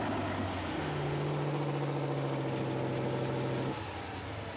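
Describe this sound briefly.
A 6x6 off-road trial truck's diesel engine held at high revs under heavy load as the truck crawls through deep mud ruts, with a high whistle that rises and falls with the throttle.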